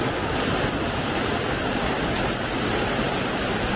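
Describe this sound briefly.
Heavy rain pouring steadily, with wind buffeting the microphone in a low rumble.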